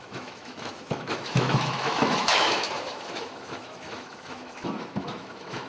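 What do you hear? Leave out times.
A four-legged, hydraulically driven Boston Dynamics robot walking on a concrete floor: its feet knock and scrape in a loose rhythm over a steady mechanical hiss, with a few louder clatters.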